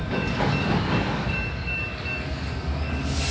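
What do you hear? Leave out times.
Diesel locomotive engine running steadily close by, a deep even drone, with several short blasts of air hiss.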